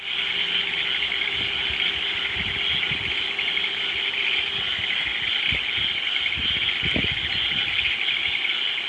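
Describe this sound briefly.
Dense, steady chorus of many frogs calling together at night, a continuous high-pitched trilling. Occasional low bumps on the microphone.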